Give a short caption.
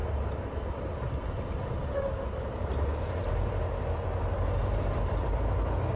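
Semi truck heard from inside its cab while driving: a steady low engine and road drone that holds level throughout.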